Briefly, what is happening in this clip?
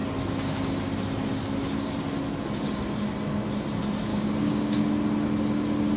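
Scania OmniCity city bus heard from inside the passenger saloon while driving.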